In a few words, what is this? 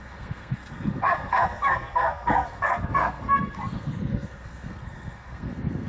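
dog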